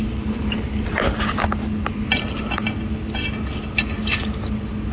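A handful of sharp, light clicks and crackles over a faint steady hum, the loudest about a second in: crispy fried chicken skin being handled on a plate.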